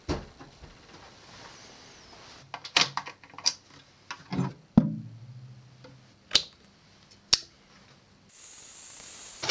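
A scattering of sharp knocks and clacks as a vintage Singer sewing machine and its wooden case are handled and set up. Near the end its electric motor starts to hum, and the machine begins stitching in a fast, steady rhythm of about nine stitches a second.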